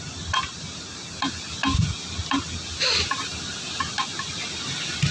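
Irregular sharp clicks and light taps from engine parts being handled, about eight in all, with a short scrape about three seconds in.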